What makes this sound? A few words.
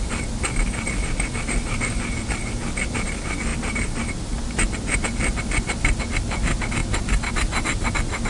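cuticle pusher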